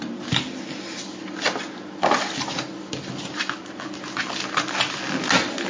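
Paper flyers and packaging rustling and clicking as they are handled, in scattered bursts with one sharp click near the end. A washing machine runs in the background with a steady low hum.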